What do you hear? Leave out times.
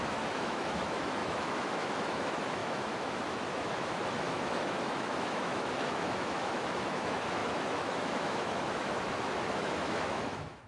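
Steady rushing of a fast mountain river.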